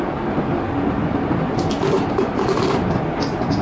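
A quick run of hard plastic clicks and taps as a TV remote control is set down on a coffee table, then a few lighter clicks near the end.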